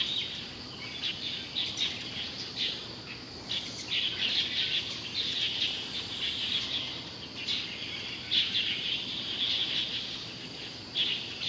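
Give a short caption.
Small birds chirping and twittering, many short high chirps overlapping in an irregular, continuous chorus over a faint outdoor hiss.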